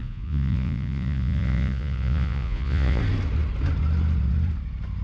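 Adventure motorcycle engine labouring in low gear up a rough, rocky track, its note rising and falling as the throttle is opened and closed.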